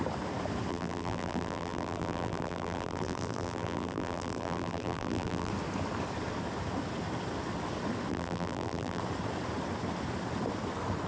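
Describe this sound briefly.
Creek water rushing steadily over small rock cascades into a pool.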